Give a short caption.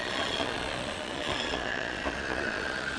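Oslo Metro MX3000 train approaching and running past, its wheels clicking over the rail joints.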